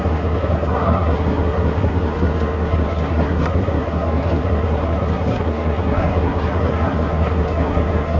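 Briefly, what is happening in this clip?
Taiwan Railways diesel-electric locomotive standing with its engine idling: a steady, even low hum that does not change. Faint voices of people nearby are heard over it.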